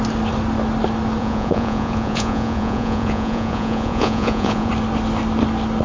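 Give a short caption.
Close-miked chewing of a mouthful of chow mein noodles and vegetables: soft, scattered wet mouth clicks and smacks over a steady low background hum.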